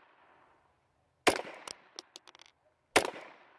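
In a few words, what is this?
pistol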